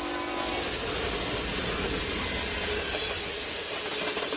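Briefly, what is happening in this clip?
Diesel freight locomotive's multi-chime air horn sounding a chord.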